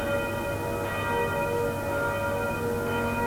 Close to place Gutenberg, Strasbourg, France - Cathedral and churches bells
Strasbourg cathedral's bell and several other churches ringing together everyday at 6pm during the lockdown caused by the coronavirus crisis.
Recorded from the window.
We can also hear some pigeons flying or walking on the roof.
Gear : Zoom H5.